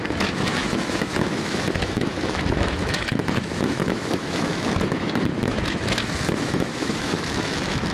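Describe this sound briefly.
Fireworks display: a continuous barrage of many overlapping bangs and crackles from rising rockets and bursting shells, with no break.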